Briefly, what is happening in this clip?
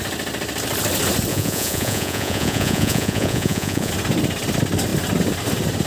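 Motorcycle riding over a muddy, potholed dirt road: the engine runs steadily under rough, irregular jolting and rattling from the bumps.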